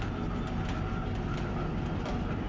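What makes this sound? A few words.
machine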